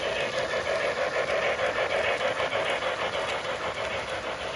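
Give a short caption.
O-gauge three-rail model freight train rolling along the track.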